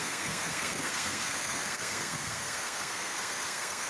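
Heavy rain pouring steadily onto roofs, with uneven low rumbles of wind on the microphone.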